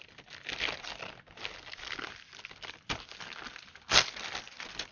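Clear plastic bag crinkling and rustling as a plastic model kit sprue is handled and drawn out of it, with two sharper crackles about three and four seconds in.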